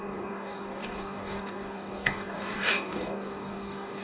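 A steady low electrical hum with faint handling sounds: a light click about a second in, a sharper click just after two seconds, and a brief scraping rustle near three seconds.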